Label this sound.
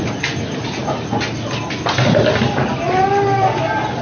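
chicken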